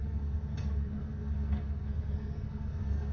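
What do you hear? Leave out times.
Steady low mechanical hum and rumble, with a few faint clicks and knocks.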